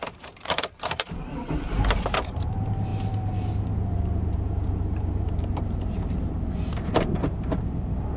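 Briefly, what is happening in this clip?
1996 Chevy Tahoe driving with a transmission whine, described as really bad.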